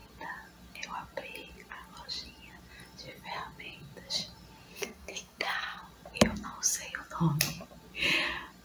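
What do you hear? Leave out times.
Soft, close whispering in short broken phrases.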